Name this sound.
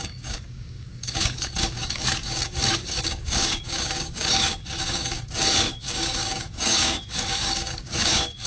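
crosscut saw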